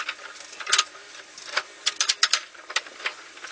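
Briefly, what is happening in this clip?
Wooden floor boards knocking and clattering as they are handled and set down on a steel-joist mezzanine frame.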